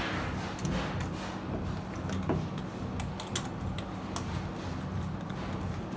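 Scattered light metallic clicks and taps, about one a second, as a compression-gauge hose and its fitting are handled and unscrewed at the cylinder head of a diesel engine on a stand.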